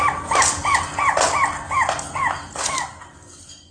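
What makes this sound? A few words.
zebra dove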